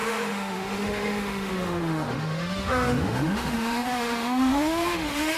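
Hillclimb race car engine running hard, its pitch climbing and falling with throttle and gear changes, with a sharp drop and quick climb about three seconds in.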